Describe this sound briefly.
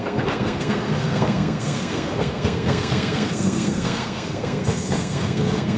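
Loaded grain hopper wagons of a freight train rolling past close by: a steady rumble of steel wheels on rail with scattered clicks over the rail joints. Wheel squeal on the curve comes and goes several times.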